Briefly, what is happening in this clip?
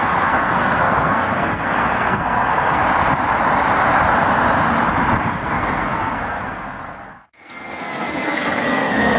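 Jet airliners' turbofan engines running loud as the aircraft pass low on final approach and landing, including a KLM Boeing 737-400. The roar carries a faint engine whine.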